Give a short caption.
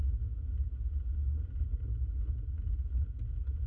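Jeep driving on a snowy dirt road, heard from inside the cab: a steady low rumble of engine and tyres.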